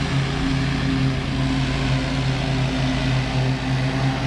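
Toro Grandstand stand-on mower's engine running steadily at cutting speed with the blades engaged, cutting wet, tall grass.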